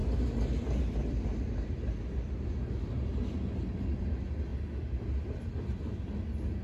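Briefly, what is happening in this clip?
Freight train's cars, mostly covered hoppers, rolling past at close range: a steady heavy rumble of steel wheels on the rails.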